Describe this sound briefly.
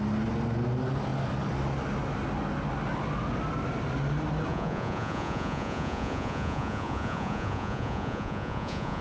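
Unmarked police car sirens passing through city traffic.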